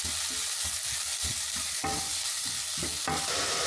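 Chopped onions, peppers and courgette sizzling in a non-stick frying pan while a wooden spoon stirs and scrapes them, with a couple of sharper scrapes about two and three seconds in. The sizzle grows louder near the end.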